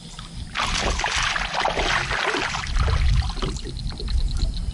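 Water splashing and churning as a hooked bass is reeled to the side of a bass boat and swung up out of the water, in irregular bursts starting about a second in.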